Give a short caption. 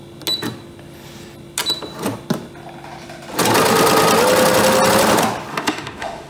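Brother Innovis 900D computerised sewing machine: a few short touchscreen beeps.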